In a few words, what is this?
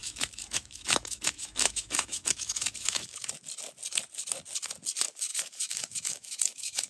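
fish scaling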